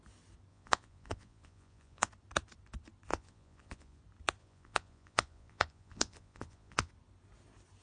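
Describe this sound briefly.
Silicone push-pop fidget toy.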